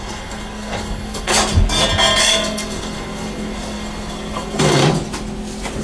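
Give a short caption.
Lid of a hot cast-iron pot being taken off inside a countertop oven and handled.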